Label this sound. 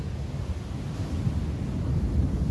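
ocean surf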